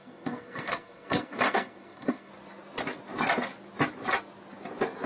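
Risen bread dough being punched down and pressed by hand in a stainless steel mixing bowl: a string of irregular knocks and clatters from the bowl, about two a second.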